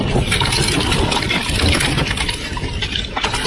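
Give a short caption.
Mountain bike rolling fast over a dry forest dirt trail: tyres crunching on dirt and fallen leaves, with many short clicks and rattles from the bike.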